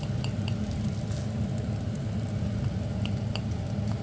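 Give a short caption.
Fried rice sizzling in a non-stick frying pan as a plastic spatula stirs and scrapes it, with scattered short clicks, over a steady low hum.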